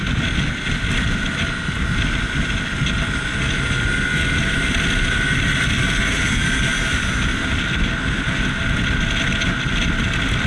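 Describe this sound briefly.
Vespa GTS Super Sport 125 scooter's single-cylinder four-stroke engine running at a steady cruise, under heavy wind rumble on the microphone, with a steady whine running through it.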